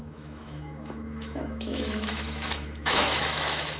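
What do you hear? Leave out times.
Fabric rustling as a dress is handled, over a steady low hum.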